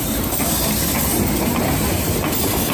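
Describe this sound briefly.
USATC S160 steam locomotive drawing closer along the track, its running growing steadily louder.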